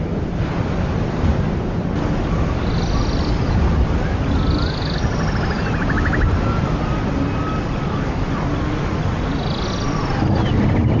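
Steady wash of surf and wind with birds calling over it: short high calls several times, and a buzzy rattling call about four seconds in and again near the end. A louder rush of surf or wind comes in near the end.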